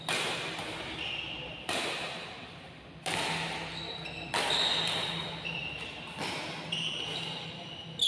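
Badminton rackets hitting a feathered shuttlecock back and forth in a rally: about six sharp hits, one every one and a half seconds or so, each echoing off the hall, the hardest hit coming near the end.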